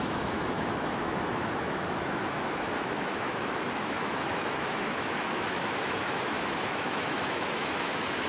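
Ocean surf breaking and washing up a sandy beach, a steady, even wash of noise.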